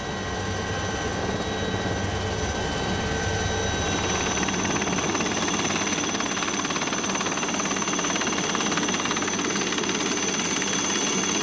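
Helicopter running: a steady low drone, changing about three and a half seconds in to a louder, rushing noise with a steady high whine as a helicopter hovers low nearby.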